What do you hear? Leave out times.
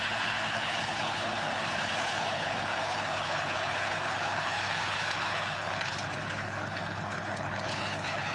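Diesel engines of road-construction vehicles, a Unimog and the milling train's trucks, running and driving past with a steady deep hum underneath.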